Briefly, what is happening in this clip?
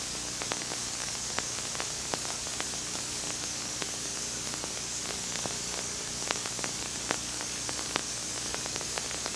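Steady tape hiss over a low electrical hum, with scattered faint clicks and crackles: the noise floor of a soundless surveillance-tape recording, with no sound from the scene itself.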